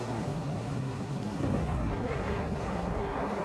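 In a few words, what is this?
depth charge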